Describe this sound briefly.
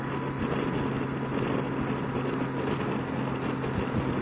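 Honda Gold Wing F6B's flat-six engine running steadily at highway cruising speed, a constant hum mixed with road and wind noise.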